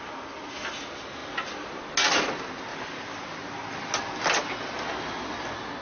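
Sharp clicks and knocks of a wooden interior door and its latch being handled: a loud double knock about two seconds in, then a click and another double knock about two seconds later.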